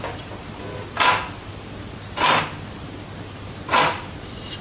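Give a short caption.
LG BD550 Blu-ray/DVD player's disc drive taking in a DVD with a rattling whir.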